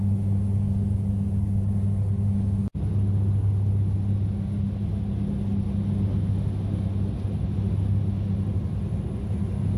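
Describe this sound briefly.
Floatplane's propeller engine running at takeoff power, heard inside the cabin: a loud steady drone with a strong low hum, as the plane runs across the water and climbs away.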